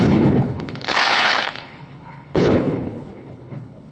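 Aerial fireworks shells: a sharp bang just after the start, then a loud hissing rush about a second in, then another sharp bang with a fading tail about two and a half seconds in.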